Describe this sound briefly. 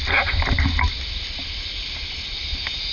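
Shallow rocky stream running over stones, a steady rush of water.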